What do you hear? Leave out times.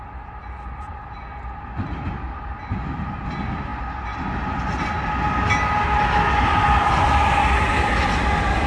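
A Norfolk Southern diesel freight train approaching and passing.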